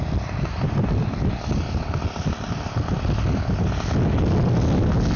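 Strong wind buffeting the microphone in gusts, over the drone of a ZDZ 80 two-stroke gasoline engine on a 33% scale CAP 232 radio-controlled plane flying overhead. The engine sound grows brighter near the end as the plane comes in low.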